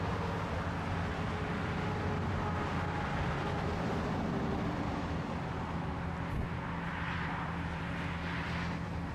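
Asphalt paver's diesel engine running steadily at work, a low even hum under a broad hiss of road and machinery noise. The hiss swells briefly twice near the end.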